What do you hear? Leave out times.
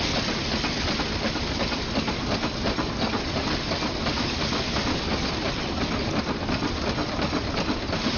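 Old Butterworth threshing machine, driven by mules, running: a steady mechanical rattle full of small quick clicks.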